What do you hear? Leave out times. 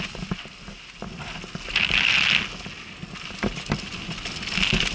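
Downhill mountain bike ridden fast down a dirt trail, heard from a helmet camera: tyres running over loose dirt and gravel.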